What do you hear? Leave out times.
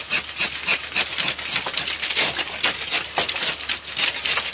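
Hardwood fire-plow stick scraping rapidly back and forth in the groove of a wooden fireboard: friction fire-lighting, with smoke already rising, worked faster to build up an ember.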